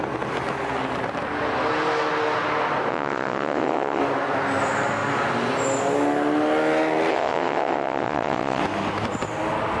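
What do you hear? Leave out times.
Car engines revving and accelerating through the gears, pitch climbing and dropping again several times over steady road noise.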